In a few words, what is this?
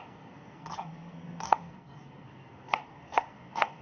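knife chopping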